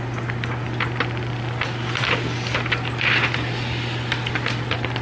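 Clear plastic screen-protector film being handled and pressed onto an iPad Pro's glass screen: scattered light clicks and crinkles, with a short rustle about three seconds in. A steady low hum runs underneath.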